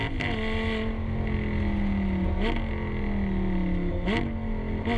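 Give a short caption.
Audi R8 V10 exhaust heard right at the tailpipe, running hard at speed.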